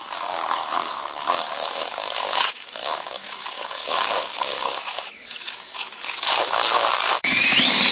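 Cordless drill spinning a paddle mixer through powdered grout and water in a plastic bucket, giving a churning, scraping noise. It runs in spurts with a few brief stops, and near the end the motor's whine rises and falls as the speed changes.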